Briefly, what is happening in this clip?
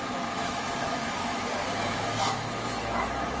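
LMS Stanier Class 5 steam locomotive running slowly in towards the platform under steady wind noise on the microphone.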